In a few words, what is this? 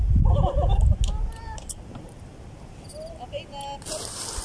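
wind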